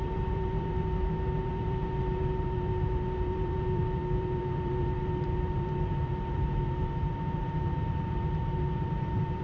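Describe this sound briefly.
Airbus A319 cabin noise while taxiing: a steady low rumble from the engines at idle, with two steady humming tones, one low and one higher, over it.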